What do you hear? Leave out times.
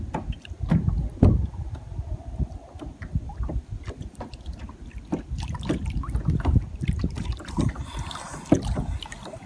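Water lapping and sloshing against a plastic kayak hull, with a low rumble of wind on the microphone and scattered knocks and clicks.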